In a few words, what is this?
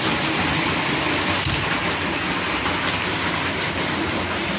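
toy train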